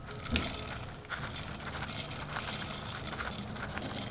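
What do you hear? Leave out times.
Toasted rolled oats poured and shaken out of a plastic bowl onto chopped fruit in a clear bowl.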